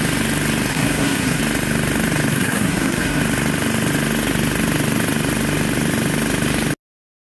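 Small gasoline engine on a floating gold dredge running steadily, driving the dredge's water pump; the sound cuts off suddenly about six and a half seconds in.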